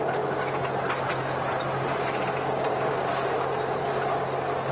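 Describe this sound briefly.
Miniature railway locomotive and its carriage running at an even speed, a steady hum and rumble of the train and its wheels on the track.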